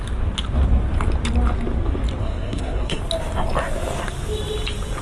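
Close-miked chewing, with wet mouth clicks and smacks, of someone eating a mouthful of roast chicken.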